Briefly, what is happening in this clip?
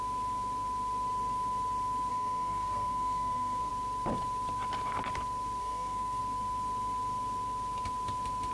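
Steady single-pitch test tone from an FM CB receiver's audio, the set demodulating a tone-modulated test signal while its SINAD sensitivity is measured.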